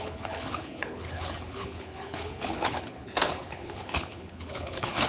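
Paper-and-cardboard parcel mailer crinkling and rustling as it is cut open with a small blade and handled, with scattered light clicks and one sharper knock just past the middle.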